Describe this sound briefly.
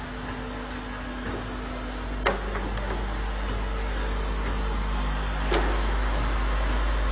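Automatic screwdriving assembly machine for electrical wire boxes running.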